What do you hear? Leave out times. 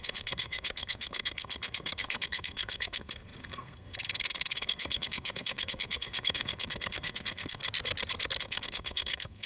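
Hand ratchet clicking rapidly in long runs as it spins nuts down onto the studs of a truck wheel hub.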